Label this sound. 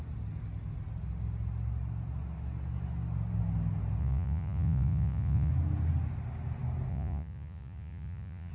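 motor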